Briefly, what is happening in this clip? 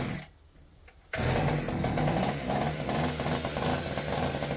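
Frontier two-stroke chainsaw being pull-started.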